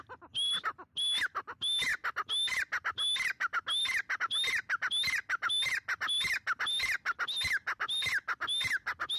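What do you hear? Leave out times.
Grey francolin calling.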